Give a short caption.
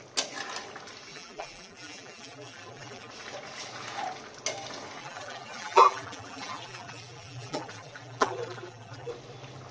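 Metal spatula clinking and scraping against an iron kadai while stirring a simmering pea curry: a dozen or so sharp, irregular clinks over a low steady hiss.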